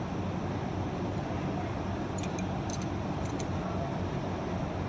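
Steady low hum of shop machinery, with a handful of light metal clinks from hand tools working the rocker arms of a Mack diesel engine's valve train, about two and a half to three and a half seconds in.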